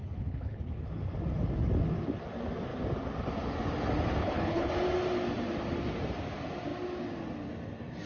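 Fire engine's diesel engine revving hard as it pulls out and accelerates away, with its air horn sounding in long blasts from about halfway through.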